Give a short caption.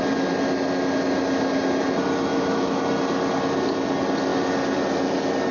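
Ventrac 4520 compact tractor's three-cylinder Kubota engine running steadily at working revs while the front Tough Cut mower deck cuts grass: an even, unbroken drone with a steady whine.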